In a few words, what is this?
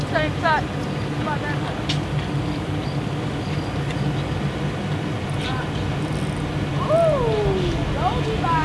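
gull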